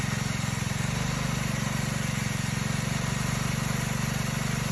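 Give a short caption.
Honda GX120 single-cylinder engine running the generator steadily.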